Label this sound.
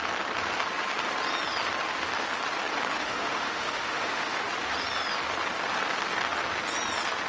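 rain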